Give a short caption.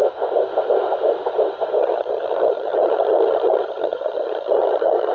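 Fetal heartbeat through the speaker of a Huntleigh Dopplex FD2 handheld Doppler: a fast, rhythmic pulsing, quicker than the mother's own heartbeat.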